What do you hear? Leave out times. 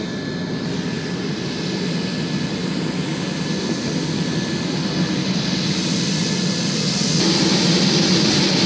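Twin turboprop engines of a Beechcraft King Air running as the plane taxis on the runway.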